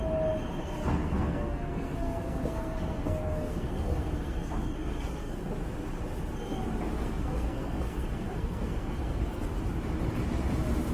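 Hankyu 9000 series electric train heard from inside the car: the Toshiba IGBT VVVF inverter whine falls in pitch as the train slows for the station, over a steady rumble of wheels on rail. There are a couple of knocks from the wheels about half a second in.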